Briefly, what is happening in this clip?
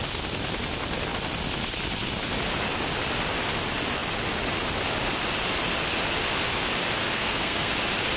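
Stationary diesel engine running steadily under load, belt-driving a coffee huller, with dried coffee rattling and hissing through the machine in a dense, even din and a steady high whine on top.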